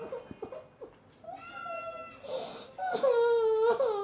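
A woman crying in long, high, drawn-out sobs, with a louder cry starting about three seconds in.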